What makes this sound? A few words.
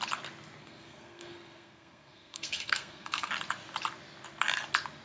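computer mouse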